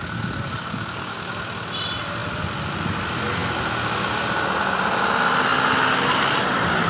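Road vehicle noise: a steady engine-and-traffic rumble that slowly grows louder.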